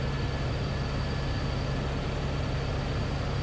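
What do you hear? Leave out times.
Helicopter in flight heard from inside the cabin: a loud, steady drone of engine and rotors with a thin high whine above it that creeps slightly upward.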